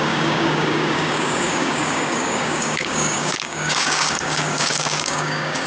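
A steady low hum of road traffic, with a few sharp clicks and then crinkly, rustling bursts a little past halfway as the parts of a bike repair kit and their packaging are handled.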